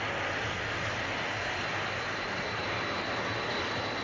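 Boeing 747-400 on approach with gear down, its four Rolls-Royce RB211 turbofans running: a steady, loud jet rumble with a thin, steady high whine over it.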